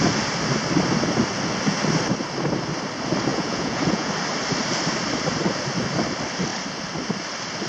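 Wind buffeting the microphone over the steady wash of choppy sea and small breaking waves.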